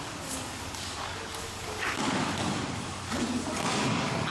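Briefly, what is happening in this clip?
Aikido breakfalls: bodies hitting the training mats in four heavy thuds, two close pairs, each echoing in a large hall.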